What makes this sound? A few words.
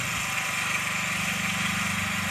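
lawn tractor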